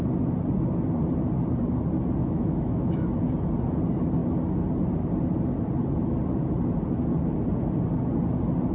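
Steady, loud jet airliner cabin noise in flight: an even, unbroken rumble heard from a window seat over the wing.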